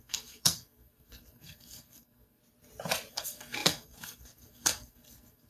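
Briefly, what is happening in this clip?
Tarot cards being handled and laid out on a table.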